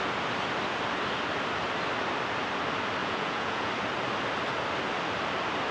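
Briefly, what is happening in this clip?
Steady rushing of fast-flowing water, even and unbroken throughout.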